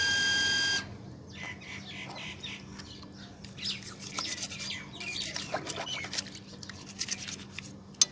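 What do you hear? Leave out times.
Toothbrush bristles scrubbing small plastic toy-car parts in a pan of water, with irregular scratchy rubbing and light clicks of plastic.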